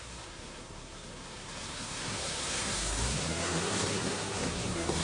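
Car driving through deep floodwater: muddy water churns and splashes along the side of the car over the engine's running note, both growing louder about halfway through as the engine pulls harder.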